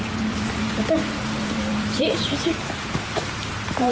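Steady rain falling, with a low steady hum that cuts off about two seconds in.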